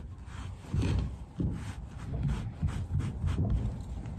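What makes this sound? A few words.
cloth rubbing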